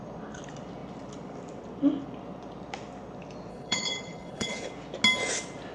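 A dull knock, then three ringing clinks of tableware about two-thirds of a second apart, like a utensil striking a dish or glass.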